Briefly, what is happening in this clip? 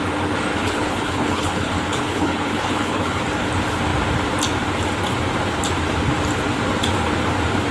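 Steady machine hum with a low drone, over faint small clicks and wet squishes as fingers mash rice soaked in water in a metal plate.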